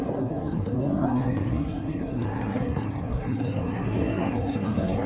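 Steady low outdoor rumble with no clear single source.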